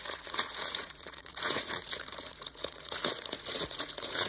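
Clear plastic wrap around a bundle of diamond-painting drill bags crinkling continuously and irregularly as hands squeeze and rub it.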